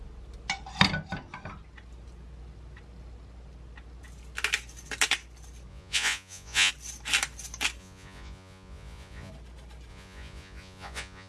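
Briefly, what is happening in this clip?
Wooden spoon knocking and scraping against a ceramic bowl and a pan as kimchi nabe is spooned out, in scattered clicks and clatters.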